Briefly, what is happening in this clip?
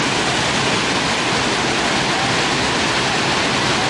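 Steady rushing noise of ocean surf.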